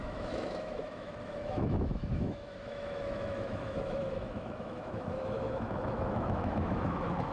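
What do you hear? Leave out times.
Wind buffeting the microphone of a Sur Ron X electric dirt bike at speed, with the motor's steady whine running underneath.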